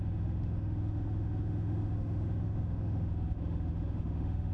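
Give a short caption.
Kawasaki Vulcan Mean Streak's V-twin running at steady cruising speed, heard close up from the handlebars.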